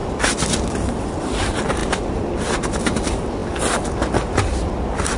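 Footsteps crunching through snow at a walking pace, about one step a second.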